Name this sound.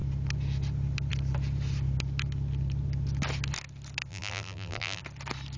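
car engine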